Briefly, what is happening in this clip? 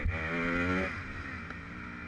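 Dirt bike engine revving up in several surges and easing off between them as the bike is ridden over a bumpy dirt track, with knocks and rattles from the bike over the bumps.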